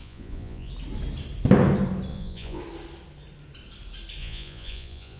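White Java sparrows chirping in their aviary colony, with one loud thump about one and a half seconds in.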